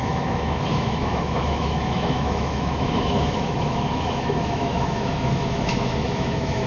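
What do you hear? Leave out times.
Inside a Kawasaki Heavy Industries C151 metro car with GTO-VVVF traction.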